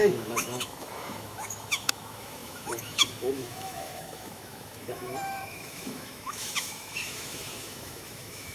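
Infant macaques giving short, high squeaks and whimpers, loudest about the first half-second, with a few sharp clicks scattered through.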